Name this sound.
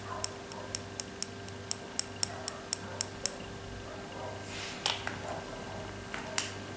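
plastic tapping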